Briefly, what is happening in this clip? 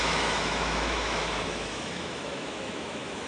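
Diesel multiple unit (Alstom Coradia LINT) running slowly past: steady running and rail noise.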